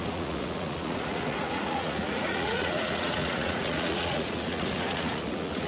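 Steady rush of running water, with faint voices talking in the background from about halfway.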